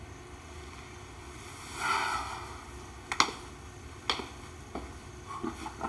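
A man's footsteps as he walks into a room: a brief rustle about one and a half seconds in, then a few sharp, irregular steps, the loudest about halfway through.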